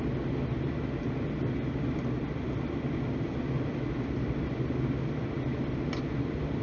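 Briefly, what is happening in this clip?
Steady airflow noise and low hum of a homemade laminar flow hood's blower fan, with a faint high steady tone over it.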